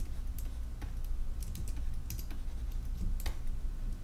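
Computer keyboard keys clicking in scattered, irregular strokes over a low steady hum.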